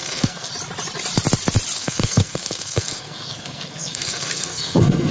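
Arc welding: bursts of crackling hiss from the welding arc, a second or two each, mixed with sharp metallic clicks and taps. A few heavier knocks come about four and a half seconds in, followed by a steady ringing tone.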